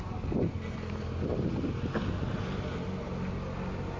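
An engine running steadily with a low drone and a faint hum.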